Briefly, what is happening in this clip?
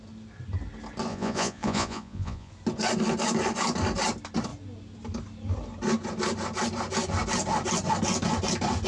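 Hacksaw cutting through a PVC knife scabbard in quick back-and-forth strokes.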